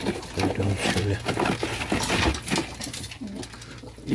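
Domestic pigeons cooing, with scattered rustles and clicks from plastic nest boxes and bedding being handled. The cooing grows louder near the end.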